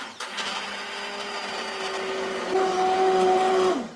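Immersion hand blender running in a pot of soup, puréeing the cooked peppers and tomatoes: a steady motor whine that switches on suddenly, gets louder about three seconds in, and winds down as it is switched off at the end.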